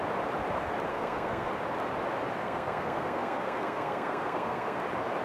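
Fast-flowing mountain river rushing through boulders: a steady, loud rush of water.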